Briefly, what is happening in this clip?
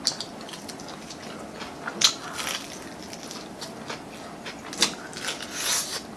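Biting into and chewing crispy fried chicken.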